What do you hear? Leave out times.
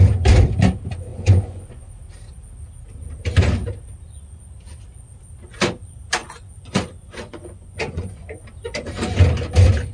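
Irregular clanks and knocks of hand tools being rummaged through while hunting for a 15 mm socket. The sharp knocks come singly and in short clusters, with quiet gaps between.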